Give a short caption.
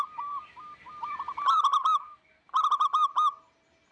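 Zebra dove (perkutut) cooing.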